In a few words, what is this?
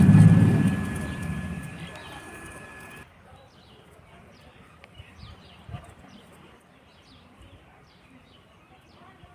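rumble and birds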